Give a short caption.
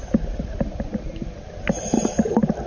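A scuba diver's breathing heard underwater: exhaled air bubbling and rumbling in repeated surges, with a few sharp clicks.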